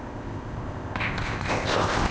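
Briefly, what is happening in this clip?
Audience applauding.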